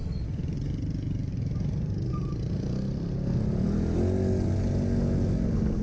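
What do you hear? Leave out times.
Motorcycle engine running while riding, its pitch climbing and dropping several times as the rider accelerates, shifts and eases off.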